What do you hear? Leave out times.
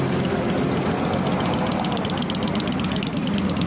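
Motorcycle engines running among city street traffic.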